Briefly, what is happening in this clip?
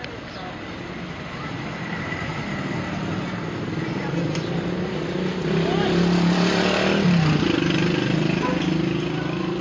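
A motor vehicle passing close by on the street.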